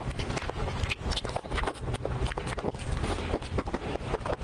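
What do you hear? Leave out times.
Close-miked chewing and lip-smacking of soft cream sponge cake: a dense, uneven run of quick sticky mouth clicks.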